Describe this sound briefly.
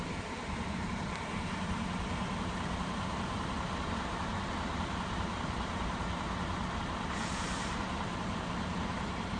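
A coach's diesel engine idling steadily while parked.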